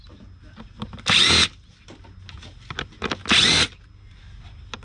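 Cordless impact driver with a T25 Torx bit running in two short half-second bursts, about two seconds apart, as it backs out the screws on a car's air box lid. Faint clicks of handling come between the bursts.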